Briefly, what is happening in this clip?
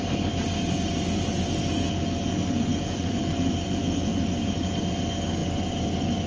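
EMD diesel-electric locomotive running at speed, heard from the front of the locomotive.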